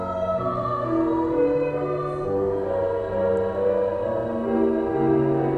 A student practices a vocal piece inside the Muhlenberg College Egner Memorial Chapel.
PA, USA